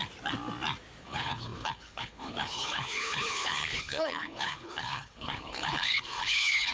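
Domestic pigs and piglets grunting and calling, startled by a person close among them, with short arching grunts and higher, wavering squeals in the middle and again near the end.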